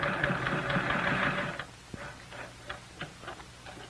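A sewing machine running in a short burst of stitching, tacking the end of a collar in place, that stops abruptly about two seconds in. Light clicks and taps follow.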